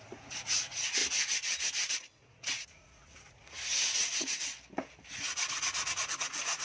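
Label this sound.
sandpaper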